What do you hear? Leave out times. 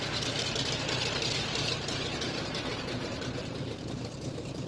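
Twin radial piston engines of a Douglas C-47 transport idling close by, a steady low drone whose pitch shifts slightly a few times.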